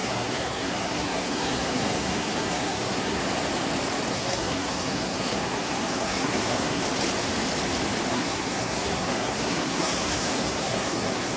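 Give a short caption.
Steady rushing of water from a container ship's bow wave as the ship passes close.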